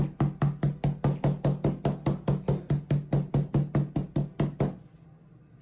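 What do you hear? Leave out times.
Meat mallet with a spiked metal head pounding a boneless chicken breast through plastic wrap on a plastic cutting board to flatten it.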